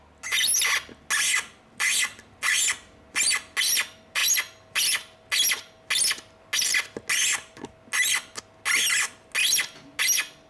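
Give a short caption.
M3 spiral tap turned by a hand tap wrench, cutting threads into a screw hole with a sharp squeak-rasp on each stroke of the handle.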